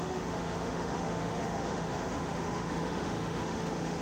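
Craftsman riding lawn mower's engine running steadily as the mower drives across grass, with a constant even drone.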